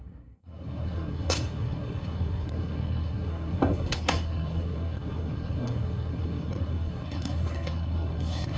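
Dishes and a spoon set down on a cloth-covered table with a few sharp clinks, then a plastic package of sambusa pastry sheets crinkling as it is handled near the end, over a steady low hum.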